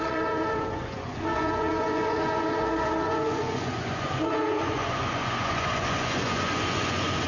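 CC206 diesel locomotive sounding its chime horn in three blasts, short, long, short. Then the train passes close by with a loud steady rush of wheels and running noise.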